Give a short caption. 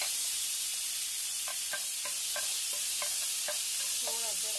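Minced garlic and ginger-garlic paste sizzling in hot oil in a frying pan.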